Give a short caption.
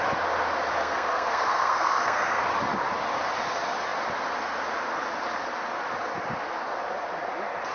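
Four-engine Airbus A380 jet engines running on the ground: a steady rushing jet noise that swells and eases several times.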